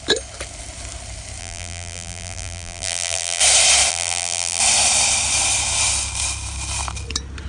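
Water poured from a stainless steel bottle into a hot pot of mushrooms frying in butter, rushing and sizzling loudly for about four seconds, starting about two and a half seconds in and fading out. Before the pour, the pan sizzles faintly.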